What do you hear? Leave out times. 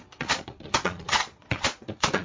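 Lanard Shell Shock X-6 toy blaster being repeatedly cocked and fired.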